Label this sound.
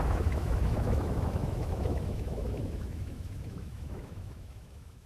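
thunder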